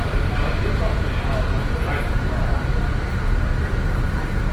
XinXing Park, Taipei City - Night in the park
Night in the park, Children, Traffic Sound, sit behind the small temple
Please turn up the volume a little
Binaural recordings, Sony PCM D100 + Soundman OKM II